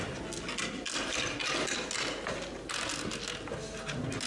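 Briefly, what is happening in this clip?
Oware seeds clicking into the pits of a wooden oware board as a player sows them one by one, in quick runs of clicks with pauses between moves.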